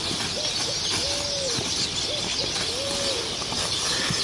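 A dove cooing in a repeating phrase: one long arched coo followed by two short notes, about every one and a half seconds, over a steady high hiss.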